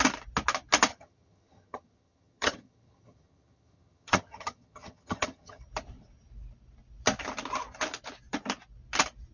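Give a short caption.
Small plastic makeup palettes and compacts clicking and clattering against each other as they are handled and set down in a pile, in several rapid bursts of clicks with short pauses between.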